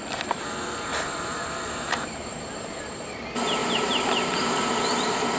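Insects buzzing in a steady high-pitched drone, with a few faint clicks. Just past halfway the background changes abruptly and a quick run of faint high chirps comes in.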